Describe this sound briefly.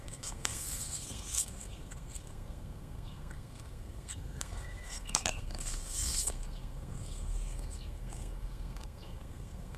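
Plastic grafting tape rustling and crinkling in short bursts as it is stretched and wound around a pear branch.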